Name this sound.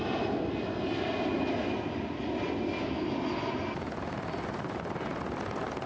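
jet engine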